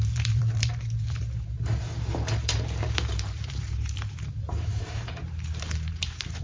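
Hands crushing and crumbling lumps of reformed gym chalk from a giant chalk 'cupcake' baked too short, with many small crackles and crunches as the chunks break and powder sifts through the fingers. A steady low hum runs underneath.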